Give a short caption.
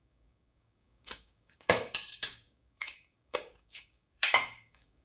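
Slime being pulled out of its plastic tub by hand and pressed into a box of mixed slime.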